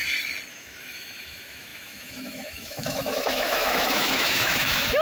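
Mountain bike tyres rolling over a dirt trail: faint at first, dropping almost to silence for a couple of seconds, then swelling from about two and a half seconds in as riders come down the trail. A short rising shout near the end.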